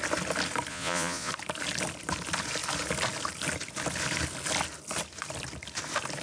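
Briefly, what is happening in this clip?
A grainy charcoal cake crumbled by hand over a bucket of water: continuous gritty crunching and crackling as it breaks apart, with clumps and powder splashing and trickling into the water.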